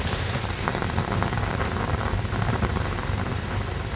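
Hand-held gas torch burning with a steady soft hiss while rubidium chloride is heated in its flame, with a few faint ticks.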